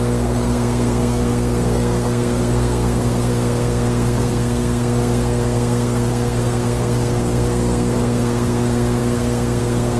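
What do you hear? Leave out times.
Steady low electrical mains hum with faint hiss, with a thin high whine held steady above it.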